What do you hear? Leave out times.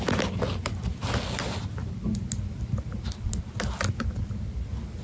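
Long acrylic fingernails tapping and clicking on glass jars: an irregular scatter of light taps.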